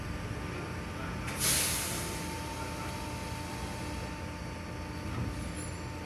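Sanyo Electric Railway train letting off compressed air from its air brakes: a sudden loud hiss about a second in that fades over a second, and a second hiss starting near the end, over a faint steady tone.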